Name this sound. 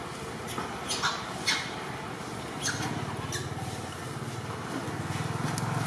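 monkey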